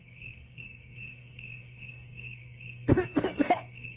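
Crickets chirping in a steady pulsing rhythm, two or three chirps a second, over a low steady hum. About three seconds in, a short loud vocal sound cuts across it.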